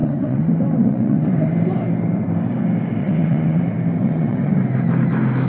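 Pulling tractor's diesel engine running flat out under full load as it drags a weight-transfer sled, a loud steady drone.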